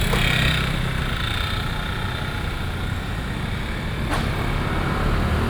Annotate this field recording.
walking in the Old traditional market, traffic sound